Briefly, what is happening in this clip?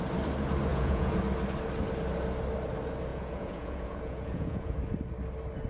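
Pair of EMD GP38H-3 diesel locomotives running light.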